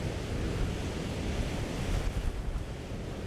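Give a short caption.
Storm wind buffeting the microphone in irregular gusts, over the steady rush of rough, breaking sea.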